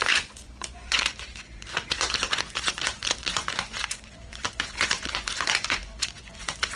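A stack of small paper cards being shuffled and flicked through by hand, with some cards dropped onto a table: irregular runs of crisp flicks and rustles.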